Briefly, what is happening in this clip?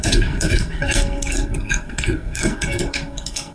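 Screwdriver working the small screws on the underside of a keyboard case: a run of light clicks and ticks of metal on metal.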